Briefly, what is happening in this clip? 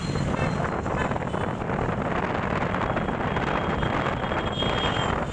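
Wind rushing over the microphone of a moving motorbike in city traffic.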